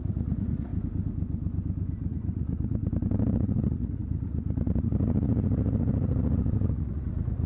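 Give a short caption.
Triumph Scrambler 1200 XC's 1200 cc parallel-twin engine, ridden at low speed in stop-and-go traffic. It is given several short pulls of throttle that raise and drop its pitch.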